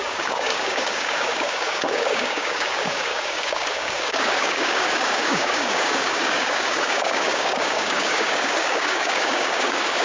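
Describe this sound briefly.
Shallow rocky stream rushing, with scattered short splashes and knocks as river stones are lifted and set down in the water.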